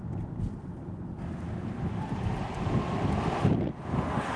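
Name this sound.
car engine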